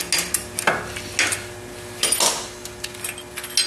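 Pliers clinking and scraping on the front hub's axle nut, with several sharp metal clinks at uneven intervals, as the cotter pin and the nut's lock cover are worked off.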